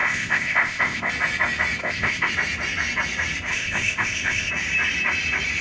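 Model steam locomotive's sound decoder playing steam chuffs through its small speaker over a steady hiss, about four to five chuffs a second, slowing in the second half as the engine runs.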